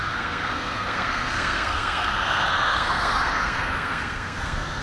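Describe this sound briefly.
Steady road noise.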